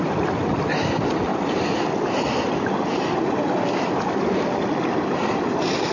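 Trekkers' footsteps crunching on a dirt and gravel trail, a step roughly every half to three-quarters of a second, over a steady rushing background.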